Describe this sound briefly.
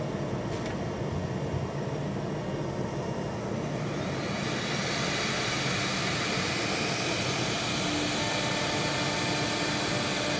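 Multi-spindle CNC router running, its spindle cutting a relief pattern into a wooden board.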